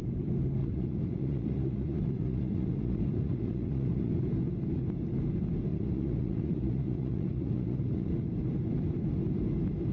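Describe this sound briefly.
Steady cabin noise of a jet airliner in flight, heard from inside at a window seat: an unchanging low rumble of engines and rushing air.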